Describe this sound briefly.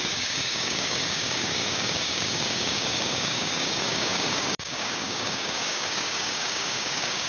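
Handheld angle grinder with a diamond blade cutting along the edge of a wall tile fixed in place: a loud, steady motor whine with grinding hiss.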